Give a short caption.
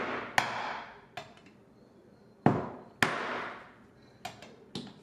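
Mallet striking a steel socket used as a driver to press a bearing into a caster housing. About ten taps, irregularly spaced and some in quick pairs, the louder ones leaving a short metallic ring.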